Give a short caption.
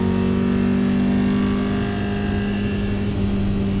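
Race-prepared Lotus Twin Cam four-cylinder engine of a Tornado Fiat 600, heard from inside the cabin while driven hard on track. The revs climb and sag with the throttle.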